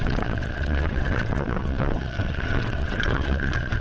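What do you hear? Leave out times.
Wind buffeting the microphone of an action camera on a bicycle coasting fast down a gravel road, with the tyres crunching and frequent small knocks and rattles from the bumps. A steady high whine runs underneath.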